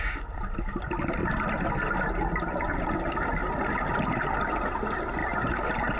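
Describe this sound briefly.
Underwater reef sound heard through a camera's waterproof housing: a steady watery rush dotted with fine crackling ticks.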